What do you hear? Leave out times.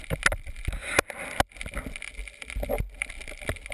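Muffled underwater sound picked up by a camera in a waterproof housing.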